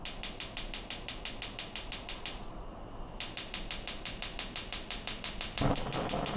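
Gas range burner's spark igniter clicking rapidly in three runs with short pauses between them, while gas purges air out of the newly connected line before the burner will light. Near the end a low rush joins the clicks as the burner catches.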